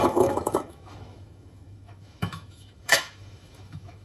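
Diced carrots tipped from a small steel bowl into a stainless-steel pot, a short clatter in the first second, then two sharp metal clinks a little over half a second apart near the end.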